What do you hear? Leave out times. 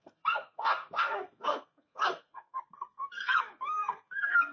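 A litter of 19-day-old Dalmatian puppies whining and yipping as they play together.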